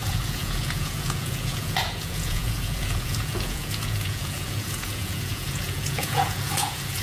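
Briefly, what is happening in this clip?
Squid rings stir-frying in a stone-coated pan over a gas burner: a steady sizzle.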